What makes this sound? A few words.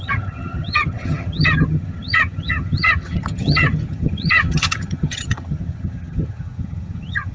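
golden eagle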